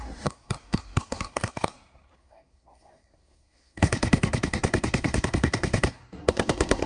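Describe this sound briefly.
Soldiers' rifles firing. Scattered shots mixed with shouts come first.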